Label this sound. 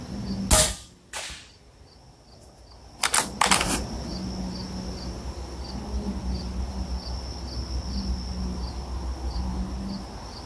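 air rifle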